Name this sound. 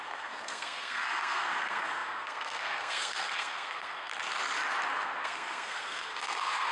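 ice skates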